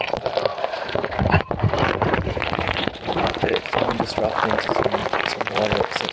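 Rustling and rapid, dense clicking of handling noise as the camera is picked up and moved about.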